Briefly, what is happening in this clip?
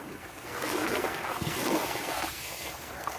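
Small waves lapping and washing onto a sandy shore.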